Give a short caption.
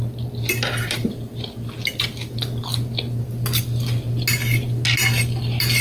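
Utensils clicking and scraping against a plate or takeout container during a meal, in short irregular clicks, over a steady low hum.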